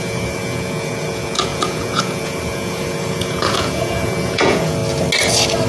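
A few scattered sharp clicks and clinks of a metal spoon on the pan and a plastic jar of gond powder, the loudest two about four and a half seconds in, over a faint steady hum.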